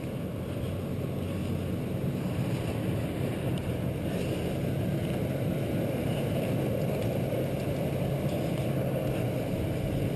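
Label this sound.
background noise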